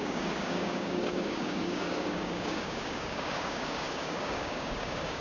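Surf and waves washing in a rough inlet with wind noise on the microphone, under the steady drone of a boat's outboard motor that fades out about two and a half seconds in.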